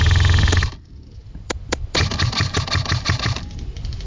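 Airsoft electric rifle (AEG) firing: a full-auto burst with the gearbox buzz under the rapid shots for just under a second at the start, two single shots a little later, then a longer run of rapid fire lasting over a second.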